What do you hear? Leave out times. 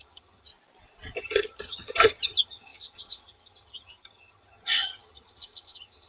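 Small birds at a feeder chirping in short, high notes.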